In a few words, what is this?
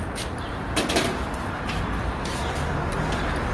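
traffic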